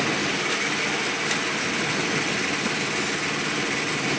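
Small engine running steadily.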